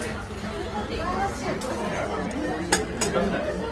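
Café ambience: low chatter of other diners with tableware clinking, and one sharp clink of a dish or glass about three seconds in.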